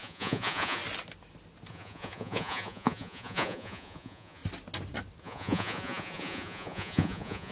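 Plastic food packaging, a bag of shredded cheese and a plastic raspberry clamshell, crinkling and rustling as it is handled in a cardboard box, with scattered sharp clicks and light knocks.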